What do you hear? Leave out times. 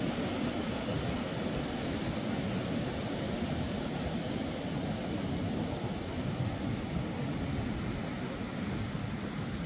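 Heavy ocean surf breaking steadily on the beach, a constant wash of noise.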